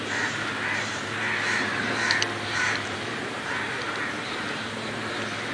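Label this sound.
crow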